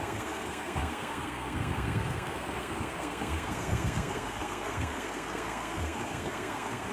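Shallow mountain river running steadily over rocks and riffles. Irregular low rumbles come in near the end.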